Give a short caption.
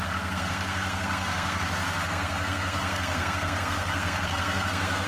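Kubota SR40 combine harvester running under load while cutting rice.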